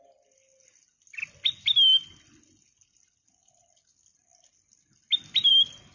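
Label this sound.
bulbul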